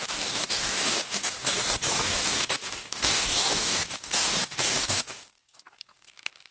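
Corded angle grinder working the steel edge of a door cut from a propane tank, in a run of passes broken by short dips as the disc lifts off the metal. It stops about five and a half seconds in, and near silence follows.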